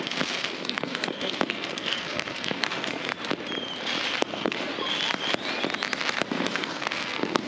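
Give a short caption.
Many fireworks and firecrackers going off at once, a dense unbroken stream of overlapping bangs and pops.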